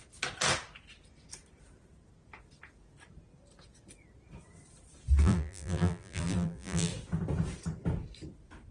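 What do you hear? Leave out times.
Hands and small scissors working a ball python egg: faint scattered clicks and rustles.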